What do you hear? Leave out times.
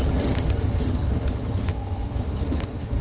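Interior ride noise aboard a Mercedes-Benz Citaro G C2 articulated bus under way: a steady low rumble from the drivetrain and road with scattered rattles and clicks.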